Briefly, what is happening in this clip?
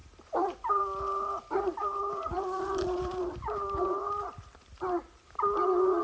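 Bruno de Saint-Hubert scent hounds baying in long, drawn-out calls while following a trail.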